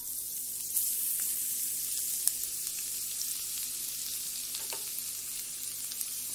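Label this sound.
frying garlic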